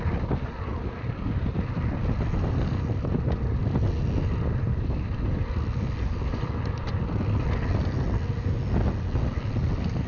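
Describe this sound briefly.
Wind buffeting the microphone of a handlebar-mounted camera while a mountain bike rolls fast over a dry dirt and gravel trail. Tyre and frame rattle run throughout.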